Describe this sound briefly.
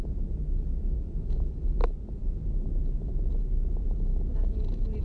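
A car's steady low road and engine rumble, heard from inside the cabin while driving.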